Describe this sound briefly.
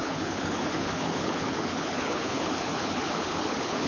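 Muddy floodwater of a river swollen by heavy rain, rushing and churning over and below a weir as a loud, steady rush.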